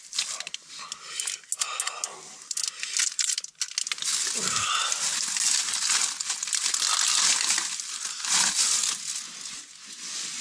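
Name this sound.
plastic wrapper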